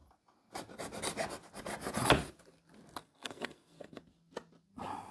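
A letter opener scraping and cutting at the kit box to open it: a run of rasping strokes, the loudest near two seconds in, then a few lighter clicks and taps of handling the box.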